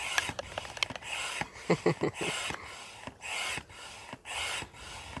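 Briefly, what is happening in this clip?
Hand-operated barrel air pump inflating an inflatable kayak, worked in steady strokes.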